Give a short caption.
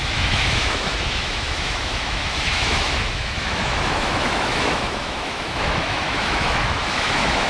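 Sea surf washing onto a sandy beach in uneven swells, with wind buffeting the microphone in a steady low rumble.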